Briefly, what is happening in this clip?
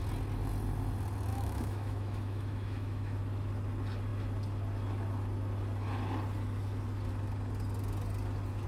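Farm tractor's diesel engine running steadily under load as it hauls a trailer full of soil, a low even drone.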